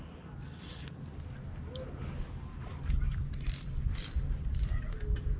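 Lew's spinning reel being worked against a hooked bass, its mechanism giving short clicking ticks, mostly in the second half, over a low steady rumble.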